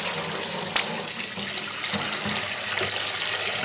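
Tap water running steadily into a stainless steel pot in a stainless sink as rice is rinsed, with one sharp knock about a second in.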